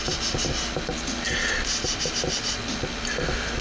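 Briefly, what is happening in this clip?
Light rustling and scraping against paper, with scattered small ticks, as fingers handle thin wires and a small brass laser diode module on a sheet of paper.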